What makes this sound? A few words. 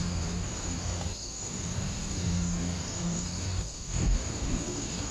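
camera noise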